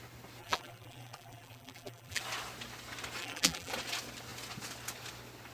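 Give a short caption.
Steady low hum inside a stopped commuter train waiting at a platform with its doors shut, with a few small clicks and a brief rustle.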